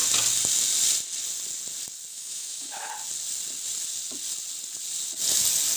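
Onions, tomatoes and whole spices sizzling in hot oil in a nonstick frying pan, stirred with a wooden spatula. The sizzle drops quieter about a second in and comes back loud about five seconds in.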